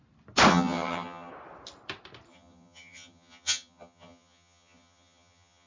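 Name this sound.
pistol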